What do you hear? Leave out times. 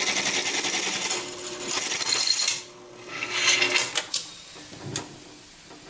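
Drill press boring a 27/64 inch hole through a metal plate.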